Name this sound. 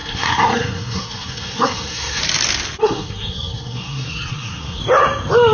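dog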